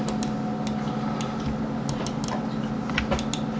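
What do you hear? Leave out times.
Irregular light clicks of a computer mouse and keyboard, about fifteen of them, scattered over a steady low hum.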